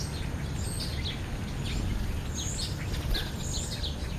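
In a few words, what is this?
crow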